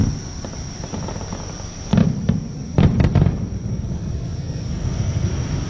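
Distant fireworks going off: a couple of bangs near the start, then a cluster of louder bangs around the middle, over a steady high insect trill.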